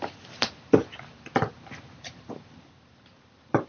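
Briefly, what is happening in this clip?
Packaging being handled and torn open by hand: irregular rustles, scrapes and a few sharp clicks.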